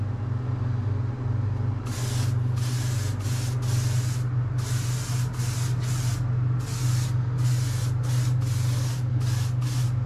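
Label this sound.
spray gun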